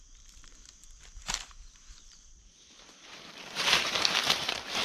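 Dry leaf litter rustling and crackling as gloved hands and a knife dig through it to lift a mushroom from the ground, starting about two-thirds of the way in after a quieter stretch with a single click.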